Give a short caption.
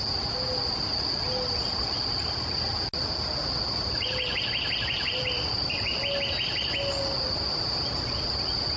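A steady high-pitched insect drone, with a songbird singing short trilled phrases several times over it.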